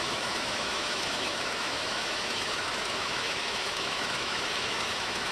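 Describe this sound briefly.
HO scale model freight train rolling past on the track.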